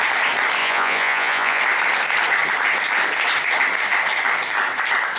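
Audience applauding, a steady clapping that holds through and falls away right at the end.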